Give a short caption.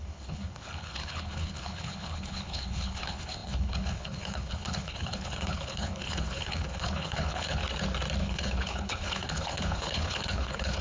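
A wire whisk beating cake batter by hand in a glass bowl, with a quick, irregular patter of small clicks as the wires tap and scrape the glass.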